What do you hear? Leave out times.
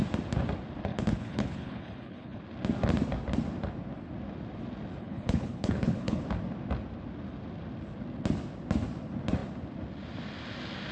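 Fireworks display: aerial shells bursting in rapid, overlapping bangs.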